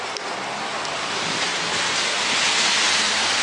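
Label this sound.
street traffic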